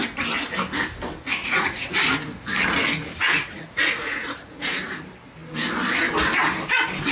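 Corgi puppies play-fighting, giving a busy string of short yaps and growls, loudest about three and a half seconds in and again near the end.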